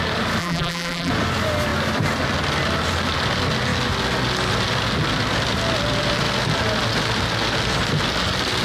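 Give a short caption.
Heavy rain on a car's roof and windscreen, heard from inside the cabin over the low steady hum of the moving car.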